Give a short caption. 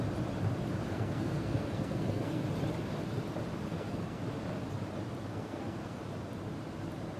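Steady low rumble inside an underground MRT station.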